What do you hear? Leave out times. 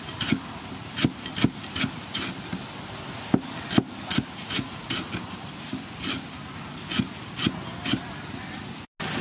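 Cleaver slicing a lemongrass stalk into thin rounds on a wooden chopping board.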